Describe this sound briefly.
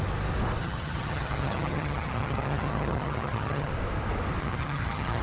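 City street traffic: a steady rumble of cars and other motor vehicles passing.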